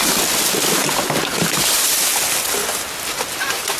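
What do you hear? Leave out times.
Rustling noise with scattered clicks.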